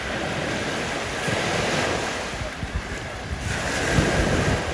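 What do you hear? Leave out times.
Small surf waves breaking and washing up a sandy beach, the rush of water swelling and easing several times, with wind on the microphone.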